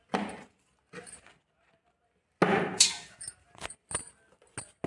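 Stainless-steel colander being handled, with a string of short scrapes and rustles and a few sharp metallic clinks as loose sponge-gourd flowers go into it. The loudest clatter comes about two and a half seconds in.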